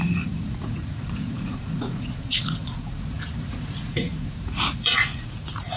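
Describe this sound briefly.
Close chewing and eating sounds of a person eating rice and cheese enchiladas with a fork. Short sharp clicks and smacks are scattered through.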